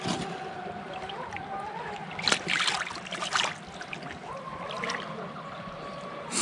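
Water splashing and sloshing as a hand rinses a cleaned trout in shallow lake water at the shore: a few short splashes, the loudest about two and a half seconds in and near the end, over a faint steady hum.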